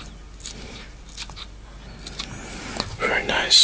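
A few faint snips of scissors cutting spring onion stalks, then close-miked whispering near the end that rises into a short loud burst.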